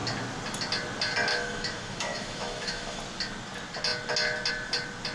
Quarantine town. Winter and snow. Flag poles playing in the wind.
Utenos rajono savivaldybė, Utenos apskritis, Lietuva, 20 January 2021